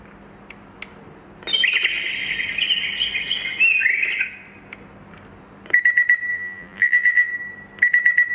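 Buffbee clock radio's built-in alarm tones previewed through its speaker as the Alarm Sounds switch is slid: two small switch clicks, then the bird-chirping tone for about three seconds. Near the end the beep tone plays as three bursts of rapid beeps about a second apart.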